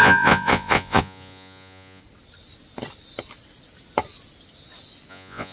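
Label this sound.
cleaver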